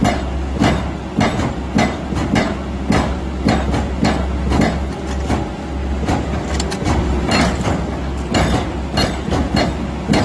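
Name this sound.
hydraulic breaker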